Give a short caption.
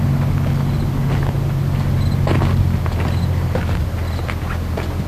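A loud, steady low engine drone runs throughout, with a few scattered clicks and knocks over it.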